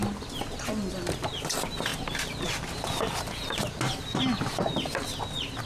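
Cleaver chopping through a green vegetable onto a wooden chopping block: a series of sharp knocks at an uneven pace. Chickens cluck and chicks peep in the background.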